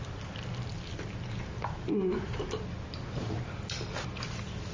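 A person chewing a bite of a hard corn-shell taco: a few faint crunches and wet mouth clicks, with a short hum of the voice about two seconds in.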